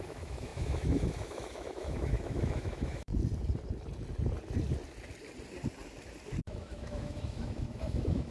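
Wind rumbling on a phone's microphone in uneven gusts, with faint voices now and then. The sound drops out briefly twice where the clips are joined.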